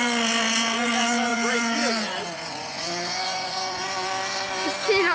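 Radio-controlled boat's motor running steadily, its pitch dropping about two seconds in as it eases off.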